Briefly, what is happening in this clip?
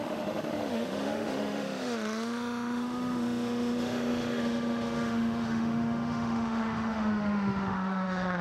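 Ford F-250 Super Duty's diesel engine revving hard during a burnout and pull-away.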